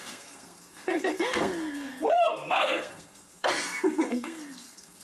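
Kitchen tap running into the sink as a man bends over it to rinse out his mouth burning from ground red pepper, with loud wordless cries and laughter rising and falling over the water, twice swelling up.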